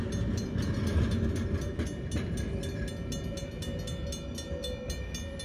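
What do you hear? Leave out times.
Level-crossing alarm with Griswold mechanical bells ringing in steady, rapid strikes while a train rumbles over the crossing. The rumble eases as the train moves away.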